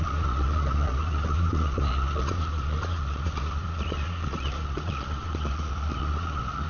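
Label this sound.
engine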